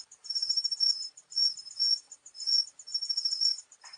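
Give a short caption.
Night insects chirping steadily in short, high, repeated pulses.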